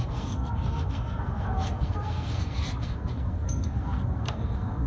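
Steady low wind rumble on the microphone, with a few faint clicks and rubbing as hydraulic hose couplers are wiped clean and handled.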